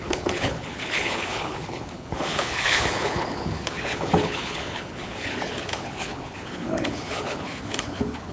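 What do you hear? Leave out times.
Wooden aileron rubbing and scraping against the wooden trailing edge of a model airplane wing as it is pushed and shifted into place. The scrapes come in irregular strokes, with small knocks of wood on wood.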